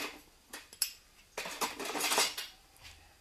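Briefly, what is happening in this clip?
A metal spoon clinking and scraping against a saucepan and a metal roasting tray of oven chips.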